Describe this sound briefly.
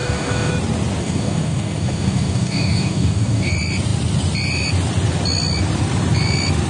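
Road traffic of motorcycles and cars at a busy rail level crossing, engines running and moving off.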